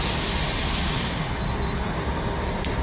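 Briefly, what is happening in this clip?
Regio Shark class 844 diesel railcar approaching slowly, its engines running with a low steady drone.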